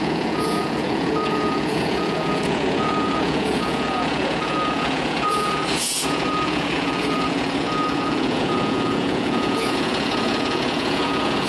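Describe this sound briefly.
FDNY fire engine backing up.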